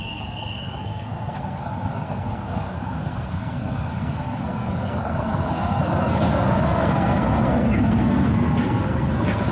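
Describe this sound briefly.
Steady outdoor background rumble and hiss.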